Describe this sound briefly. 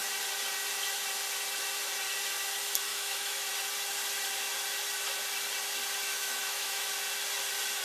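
Steady background hum: an even hiss with a constant whine of several steady tones, like a small motor or fan running.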